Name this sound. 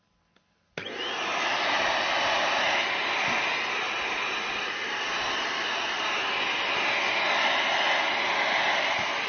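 vacuum cleaner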